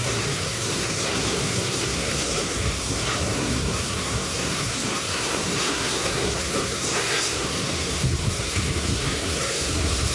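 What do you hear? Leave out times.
Pressure-washer jet spraying water onto a car's bodywork: a steady hiss, with a constant low hum underneath. The hiss changes a little as the spray moves over the panels.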